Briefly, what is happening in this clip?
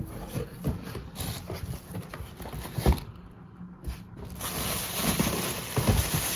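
Cardboard box being opened, with scattered taps and knocks.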